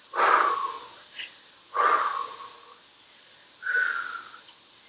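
A woman breathing out hard through her mouth three times, about two seconds apart, in rhythm with exercise repetitions.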